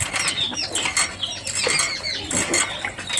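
Many small birds chirping at once, a dense run of short downward-sliding chirps overlapping each other, with scattered sharp clicks.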